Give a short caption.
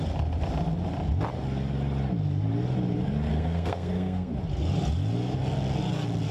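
Demolition derby car's engine, heard up close from its own hood, revving up and down again and again as it drives and reverses around the arena. Three short sharp bangs cut through it.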